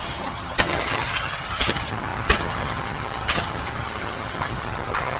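BMX bike rolling over paving with a steady rush of tyre and wind noise, broken by sharp clicks and knocks about once a second.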